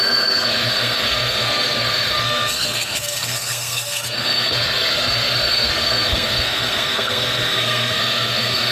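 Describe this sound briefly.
A benchtop thickness planer runs with its motor pitch dipping and recovering as curly maple feeds through.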